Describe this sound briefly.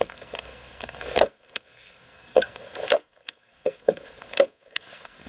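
Hand staple gun firing staples through paper targets into a cardboard backer: a series of sharp snaps, four of them loudest, each with lighter clicks just before it.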